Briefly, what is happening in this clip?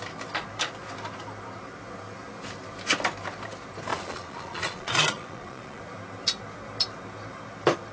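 Irregular clicks, clinks and knocks of brazing-torch kit parts being handled and set down on a wooden bench: brass torch fittings, metal gas cylinders and a hard plastic cylinder holder, over a steady low hum.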